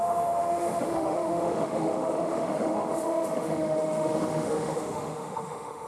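Electric passenger trains, among them a Stadler KISS double-deck multiple unit, passing close by at speed: wheels running over the rails under a steady motor whine that sinks slightly in pitch. The noise dies away over the last second or two as the trains pull away.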